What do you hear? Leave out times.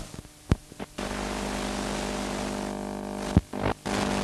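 Steady electrical hum from a worn videotape's sound track.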